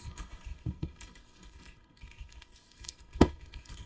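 Trading cards and plastic card holders being handled and set down on a table: scattered light clicks and taps, with one sharp click about three and a half seconds in.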